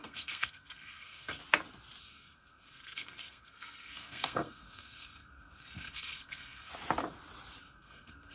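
Glossy photo-book pages being turned one after another by hand, each turn a short, faint paper swish.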